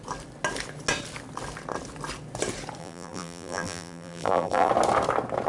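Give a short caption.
A spoon stirring diced carrots, squash and onion in a stainless steel bowl to coat them in oil, with scattered clinks against the bowl.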